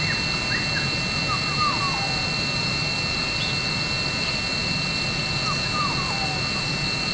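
Steady high-pitched insect chorus, with a bird calling in two short runs of falling chirps, about a second in and again about six seconds in.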